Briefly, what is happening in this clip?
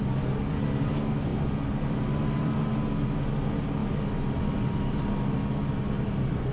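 Tractor diesel engine running steadily at working speed, powering a snowblower.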